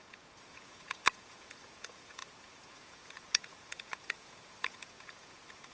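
Rain falling, with irregular sharp drops pattering close by over a faint steady hiss; one drop about a second in is the loudest.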